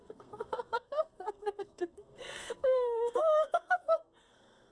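Puppy whining and yipping in play: short high calls that bend up and down, then a longer whine about two and a half seconds in followed by a quick run of rising yips. A short breathy huff comes about halfway through.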